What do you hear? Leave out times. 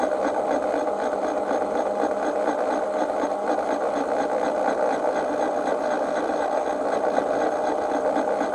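Steady mechanical whirr of a garden-railway train's drive and wheels running along the track, heard from the camera riding on the train, unchanging throughout.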